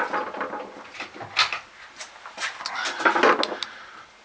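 Light scraping and several sharp metallic clicks as a small screwdriver works at the brass fitting of a fog-machine pump, the clicks bunched around the middle.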